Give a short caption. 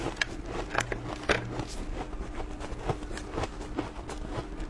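Close-up crunching and chewing of compacted shaved ice bitten from a hand-held chunk: a dense run of sharp cracks and crackles, over a steady hum.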